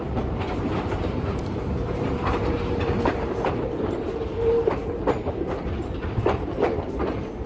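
Hiroden streetcar rumbling past close by on a curve through a track junction. From about one and a half seconds in, its wheels clack over rail joints and crossings in a run of irregular clicks, with a thin steady whine that is strongest around the middle.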